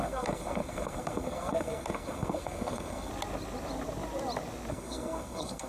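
Soccer players' calls and shouts across the pitch, mixed with several sharp knocks of a soccer ball being kicked and the patter of running feet on a hard field.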